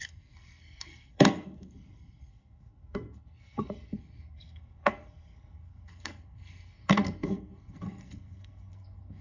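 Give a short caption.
Small engine parts being handled and set down on a wooden workbench: scattered clicks, rustles and taps.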